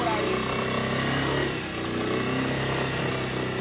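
Small motorcycle engine idling steadily, with faint voices nearby.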